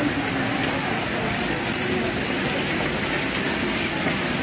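Steady hiss of outdoor background noise with faint distant voices, and a single click about two seconds in.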